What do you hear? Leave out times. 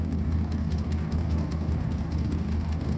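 1979 Chevrolet C70 truck's gasoline V8 idling steadily, heard up close at the open engine bay.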